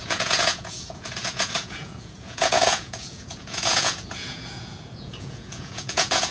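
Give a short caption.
A cartridge oil filter being forced by hand onto its housing cap with a twisting motion: several short scraping, rubbing bursts as the filter is worked down until it seats fully.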